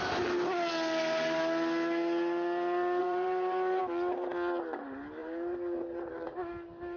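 BMW S1000RR inline-four motorcycle engine in a Fiat 500 hillclimb prototype, running at very high revs as the car passes and pulls away. The high-pitched note holds nearly steady and slowly climbs, then breaks off, dips and climbs again about four to five seconds in.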